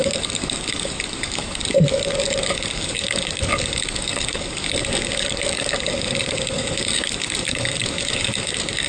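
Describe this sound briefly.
Muffled underwater sound on a coral reef, picked up through a camera's waterproof housing.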